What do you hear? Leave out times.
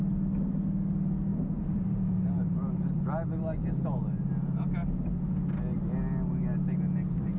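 2012 Ford Mustang GT's 5.0 V8 with an aftermarket exhaust, heard from inside the cabin while driving.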